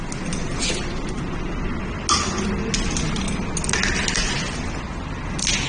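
Several short, sharp clicks and metal clinks from hand tools, diagonal cutting pliers among them, handled against the metal e-bike frame.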